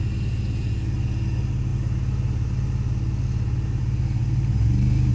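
Car engine idling as the car rolls slowly back in reverse, heard from inside the cabin as a steady low hum. About four and a half seconds in it briefly grows louder.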